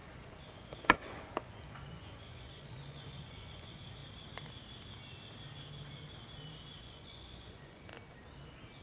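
Outdoor background sound: a sharp knock about a second in and a softer one half a second later, then a steady high-pitched buzz for about five seconds over a faint low rumble.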